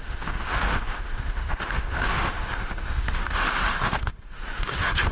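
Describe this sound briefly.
Water rushing and spraying hard onto the microphone as a barefoot skier is towed across the wake.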